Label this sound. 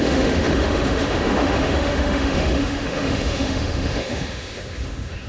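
freight train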